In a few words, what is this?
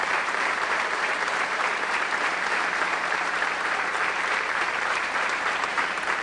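audience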